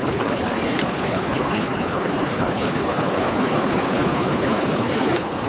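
Steady rush of a shallow river running over rocks, an even noise, with a few faint ticks.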